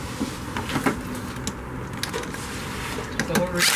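Light clicks and handling noise from hands and a cordless drill/driver working on the cold air intake parts. Near the end come a few loud, short brushing and scraping noises close to the microphone.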